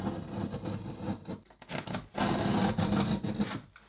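Utility knife scoring through a Wedi foam building panel, two long scratchy cutting strokes with a short pause between them, followed by a sharp click near the end.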